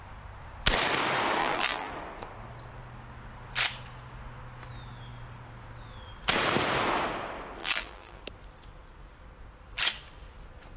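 Two 12-gauge buckshot shots from a Coast to Coast Master-Mag pump-action shotgun (a house-brand Mossberg 500 with no choke), about five and a half seconds apart, each blast with a long fading tail. Shorter, sharper clacks follow each shot as the pump is worked.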